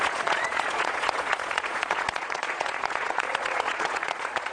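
Audience applauding, a dense steady clatter of many hands clapping, with a short call from the crowd about half a second in.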